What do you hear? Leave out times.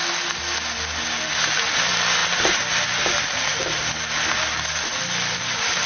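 Stir-frying in a wok: a steady sizzle as tempe, tomato, shallots and fresh spinach leaves cook in oil, with a metal spatula scraping and clicking now and then against the pan.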